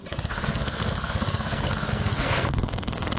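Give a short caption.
Airsoft M60 electric machine gun firing on full auto: a few short bursts.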